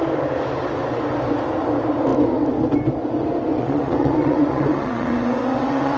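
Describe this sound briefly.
Inside a car: steady engine and road noise, with the engine's pitch rising and dropping back several times as it accelerates and shifts up through the gears.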